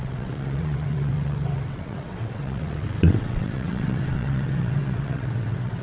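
One sharp knock about halfway through, from a plastic shampoo bottle set down on a table, over a steady low rumble of background noise, followed by a few faint ticks.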